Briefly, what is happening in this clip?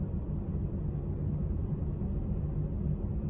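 Steady low rumble of engine and road noise inside a moving car's cabin, with a constant low hum.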